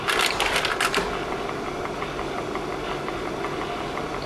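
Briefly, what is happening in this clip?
Slide projector.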